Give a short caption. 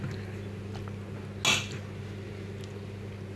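A few scattered clinks and knocks of kitchen utensils against dishes, about five in all.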